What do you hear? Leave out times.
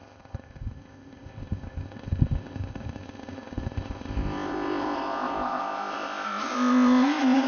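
DLE 55 single-cylinder two-stroke gas engine and propeller of a large RC aerobatic plane in flight, a steady drone that shifts in pitch as it manoeuvres.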